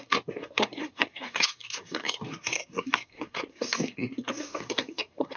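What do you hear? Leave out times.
Close-miked biting and chewing of honey-glazed chicken drumstick meat: a steady run of wet mouth clicks and smacks, with a few short low thumps.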